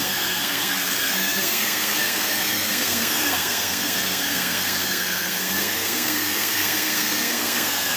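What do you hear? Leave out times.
Shark upright vacuum running on carpet: a steady motor drone with a high whine that wavers slightly as it is pushed back and forth.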